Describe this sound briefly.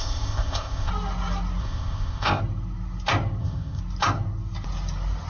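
Heavy plant machinery running with a steady low engine hum.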